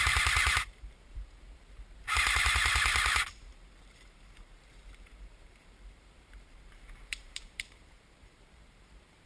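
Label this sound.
airsoft gun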